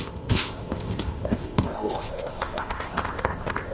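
Tennis racket hitting the ball on a hard court: a sharp pop just after the start, followed by a second knock about half a second later. After that come quieter footsteps on the court and a brief distant voice.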